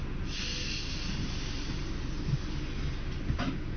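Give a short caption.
Steady low rumble of a running vehicle.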